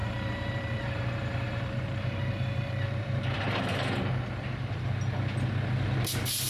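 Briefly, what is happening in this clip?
Heavy diesel engine idling steadily, while load chains and ratchet binders are handled on a steel low-bed trailer.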